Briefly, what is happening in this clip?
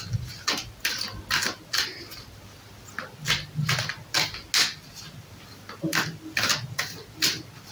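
A deck of tarot cards being shuffled by hand.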